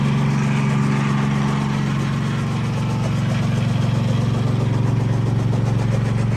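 Small petrol engine running steadily as it drives a fodder-chopper (toka) flywheel; its note thickens into a faster, more even pulse about two seconds in.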